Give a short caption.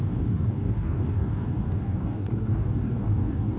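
Steady engine and airflow noise of a passenger airplane in flight, heard inside the cabin: an unbroken low drone with a faint steady hum over it.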